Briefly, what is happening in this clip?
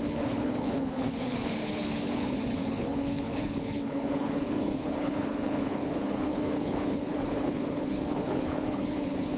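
Custom F330 quadcopter's electric motors and propellers whining steadily in fast flight, the pitch wavering with throttle, heard through the onboard camera with wind noise.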